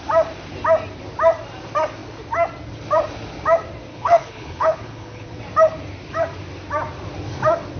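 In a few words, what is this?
dog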